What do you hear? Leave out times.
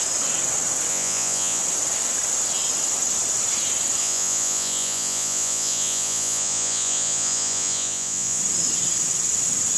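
Steady, high-pitched chorus of insects such as crickets.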